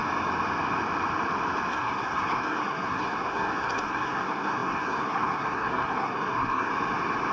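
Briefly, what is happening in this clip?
Alpkit BruKit gas stove burning steadily at full flame on a gas canister, heating water for a brew: a loud, even roar.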